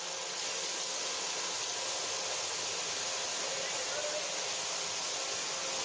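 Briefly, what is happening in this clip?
Mitsubishi MH-50C horizontal machining center milling a workpiece under flood coolant: a steady hiss of coolant spray and cutting over the spindle's running.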